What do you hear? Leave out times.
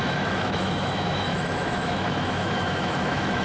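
Helicopter turbine and rotor noise heard from inside the cabin.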